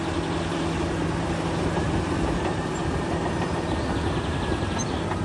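A bulldozer's diesel engine running steadily: a continuous low drone with a constant hum.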